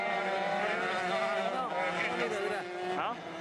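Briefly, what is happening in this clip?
Several 125 cc crosskart engines racing, their pitches rising and falling out of step as the karts rev up and back off through the corners, over a steady low hum.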